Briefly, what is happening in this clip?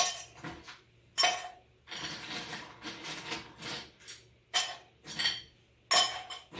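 Ice cubes clinking as they are picked up and dropped one by one into a hurricane glass: an irregular run of sharp clinks and knocks of ice against glass.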